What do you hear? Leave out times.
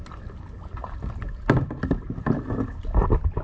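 Plastic kayak being paddled slowly: paddle splashes and several knocks against the hull.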